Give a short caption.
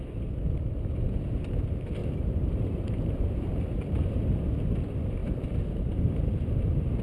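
Mountain bike rolling fast along a rocky dirt singletrack, heard through a bike-mounted camera: a steady low rumble of wind and tyre noise.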